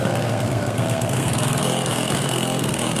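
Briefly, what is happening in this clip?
Honda Tiger drag bike's bored-up 300cc single-cylinder engine running and being revved.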